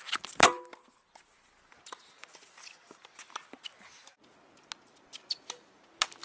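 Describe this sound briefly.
Tennis rally on a hard court: a string of sharp pops from racket strings striking the ball and the ball bouncing on the court.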